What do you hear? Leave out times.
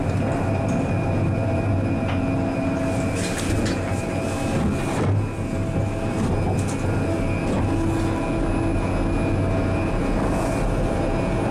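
Detachable gondola ride heard from inside an eight-seat Doppelmayr cabin.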